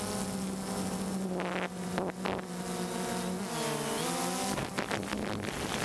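Multirotor drone's motors and propellers running steadily, their pitch dipping and then rising again about three and a half to four and a half seconds in, with a few short rushes of noise.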